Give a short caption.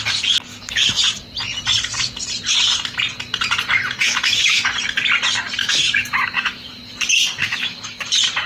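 Pet budgerigars chattering and warbling: a steady stream of rapid chirps and short squawks, with barely a pause.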